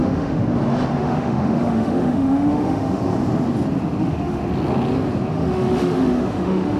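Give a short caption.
Several IMCA Modified dirt-track race cars' V8 engines running at speed together, an overlapping engine drone whose pitch rises and falls as the cars work around the track.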